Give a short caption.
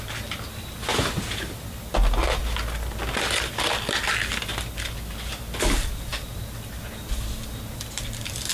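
Foil wrapper of a Luminance football card pack being torn open and crinkled by hand, along with the flick and slide of the cards being handled. It comes as clusters of sharp, irregular crackles and ticks with short lulls between them.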